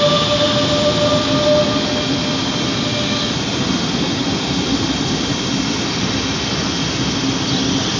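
DB class 425 electric multiple unit rolling past along the platform with a steady rumble and rail noise. A steady electric whine from its drive is heard at first and fades out about one and a half seconds in.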